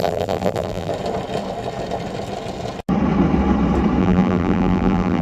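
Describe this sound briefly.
Keurig single-serve brewer dispensing hot water into a glass with a steady hum.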